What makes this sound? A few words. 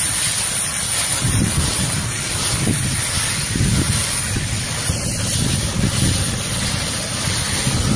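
spray gun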